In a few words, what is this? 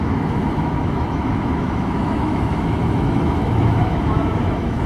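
fire truck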